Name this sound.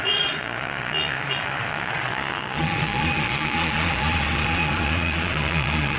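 car engine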